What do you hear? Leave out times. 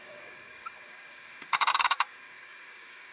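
Two short bursts of rapid mechanical clicking from a small CNC milling machine while a jig is being levelled and centred with a dial test indicator.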